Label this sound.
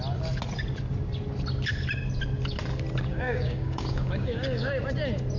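takraw ball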